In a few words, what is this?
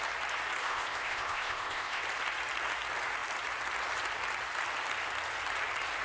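applause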